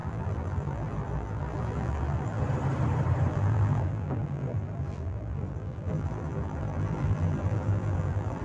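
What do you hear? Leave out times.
Volzhanin-5270 city bus heard from inside the passenger cabin: its engine running under way with road noise.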